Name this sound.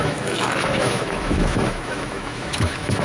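chips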